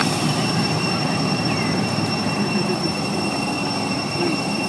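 Steady low engine rumble in the distance, with a steady high-pitched tone over it and a few faint short chirps.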